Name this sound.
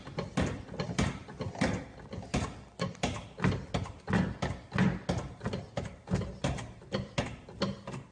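shop press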